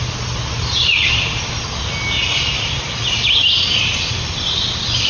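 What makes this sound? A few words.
bird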